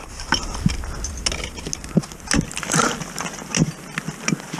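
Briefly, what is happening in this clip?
Ice axe picks and crampon front-points striking steep water ice during a lead climb: a string of sharp, irregular strikes.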